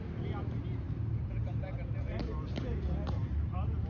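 Badminton rackets striking a shuttlecock: three sharp hits in quick succession in the second half, over a steady low rumble and faint distant voices.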